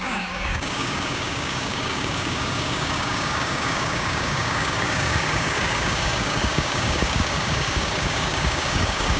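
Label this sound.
car engine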